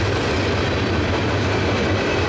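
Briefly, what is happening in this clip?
Freight train rolling past close by: a loud, steady clatter of steel wheels on the rails, with a faint squeal of the wheels on the rails mixed in.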